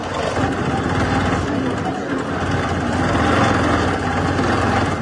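Bernina Q20 longarm quilting machine stitching at a steady speed: a fast run of needle strokes over the motor's hum, building up in the first half second and then holding.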